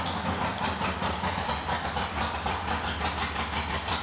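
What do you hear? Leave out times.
Harley-Davidson Sportster 1200 Custom's air-cooled V-twin.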